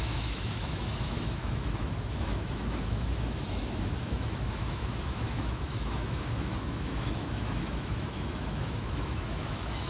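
Covered hopper cars of a CSX unit grain train rolling over an elevated steel trestle: a steady low rumble of wheels on the steel structure, broken a few times by brief high-pitched wheel squeals.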